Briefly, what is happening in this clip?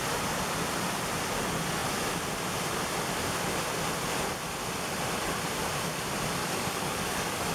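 Waterfall pouring down a rock face into a churning plunge pool: a loud, steady rush of falling water.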